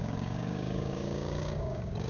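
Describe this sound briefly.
A motor vehicle's engine running, its pitch slowly rising and falling as the revs change, with a few brief hisses.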